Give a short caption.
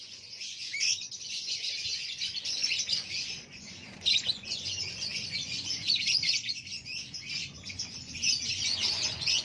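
A crowd of caged lovebirds chattering all at once: a dense, continuous, high-pitched chirping with no pause.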